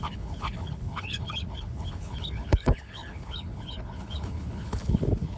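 A flock of birds calling: many short, repeated calls overlapping. Two sharp knocks come close together about three seconds in.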